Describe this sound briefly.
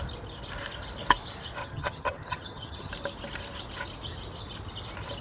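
Cedar being worked with hand tools: a knife shaving the wood and a hand auger boring into the log. It is a string of small scraping clicks and crackles.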